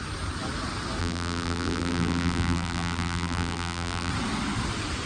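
Hyundai i10 Nios hatchback driving slowly through shallow floodwater, its tyres swishing and throwing spray in a steady wash of water noise. A low rumble swells about one and a half seconds in and again near the end.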